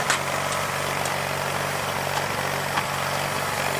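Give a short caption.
John Deere 316 garden tractor's Onan B43 flat-twin engine running steadily under load, driving a rear-mounted tiller whose tines churn through sod. A few short sharp clicks now and then.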